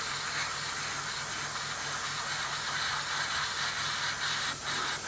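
Gaahleri Ace airbrush with its 0.38 mm nozzle hissing steadily as it sprays paint at about 18–20 PSI, with a faint steady hum underneath.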